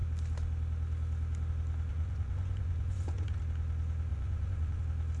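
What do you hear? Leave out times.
Skid steer engine.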